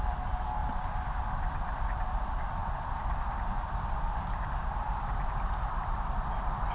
Moorlinse, Berlin Buch - near the pond, ambience
04:19 Moorlinse, Berlin Buch
23 December 2020, ~04:00